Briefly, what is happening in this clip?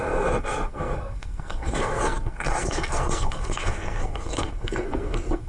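Close-miked chewing and wet mouth sounds of a man eating rice with crunchy young radish (yeolmu) kimchi.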